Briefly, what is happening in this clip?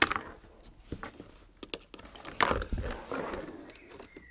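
A padded kayak seat being unclipped and lifted off a plastic sit-on-top kayak hull: scattered clicks of the strap clips and rustling of the seat.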